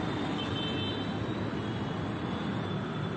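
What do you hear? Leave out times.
Steady road traffic noise from vehicles passing on a wet street.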